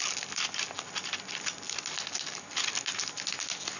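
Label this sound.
handling noise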